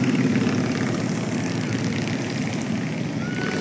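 A line of cruiser motorcycles riding past one after another, their engines running together in a steady, loud low drone. A brief high tone sounds near the end.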